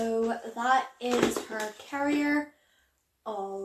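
A woman talking, close to the microphone in a small room.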